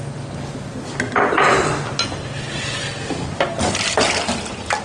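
Metal cooking pots and utensils clattering on a stovetop: a handful of scattered knocks and clinks over a faint steady low hum.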